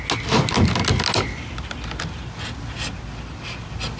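Razor knife blade cutting through a vinyl siding outside corner piece: a quick run of sharp clicks and scrapes in the first second and a half, then only faint ticks.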